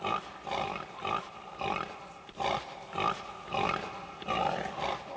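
Pig grunting over and over in a steady rhythm, a little under two grunts a second.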